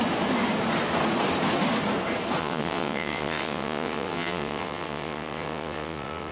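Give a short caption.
Train running, heard from inside the carriage.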